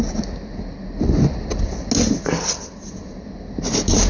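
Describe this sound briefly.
Paper Pokémon TCG code cards being handled close to the microphone: a few short rustles and clicks scattered through, with quiet stretches between.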